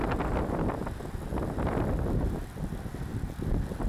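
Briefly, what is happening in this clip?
Wind buffeting the microphone of a handlebar-mounted camera on a road bike at riding speed: a loud, gusting rumble that rises and falls.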